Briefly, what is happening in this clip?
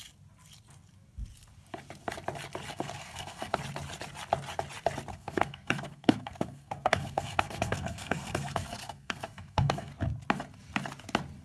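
Slime being worked by hand.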